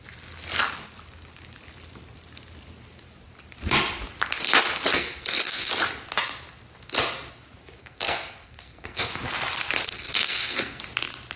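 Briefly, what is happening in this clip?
Hands kneading, squeezing and poking floam slime (clear glitter slime mixed with foam beads).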